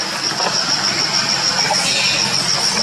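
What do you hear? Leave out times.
Steady high-pitched insect chirping, a cricket-like trill of even, rapid pulses that keeps the same pace throughout.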